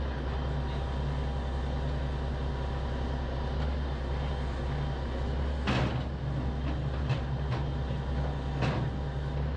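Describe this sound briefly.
Grapple log truck's engine running steadily to drive its hydraulic knuckle-boom loader as the boom sets a log on the bed and folds down to stow, with a few sharp knocks along the way.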